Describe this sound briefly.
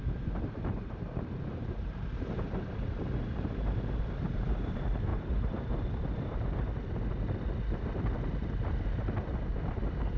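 Heavy wind noise buffeting the microphone over a Honda CRF250L's single-cylinder four-stroke engine running at a steady cruising speed of about 45 to 55 km/h.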